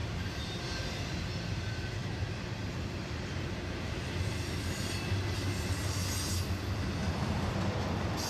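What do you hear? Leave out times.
Double-stack intermodal container train's well cars rolling past: a steady rumble of steel wheels on the rails, with a few brief high squeals.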